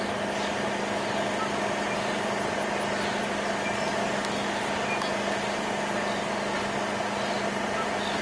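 Freight train tank cars rolling slowly by on curved track: a steady rolling noise from wheels on rail with a low hum and a few sharp clicks. The noise drops off near the end.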